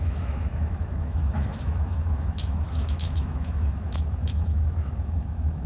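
Thin craft wire being wound by hand around a plastic marker barrel, giving faint, scattered small clicks and scrapes over a steady low hum.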